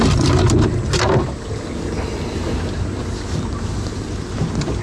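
Steady low rumble of a small river boat, with wind buffeting the microphone. A louder patch of knocks and rustling comes in the first second and a half.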